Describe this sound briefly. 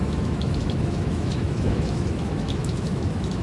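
Water from a garden hose splashing and dripping on a truck and wet pavement, with scattered small drip clicks over a steady low rumble.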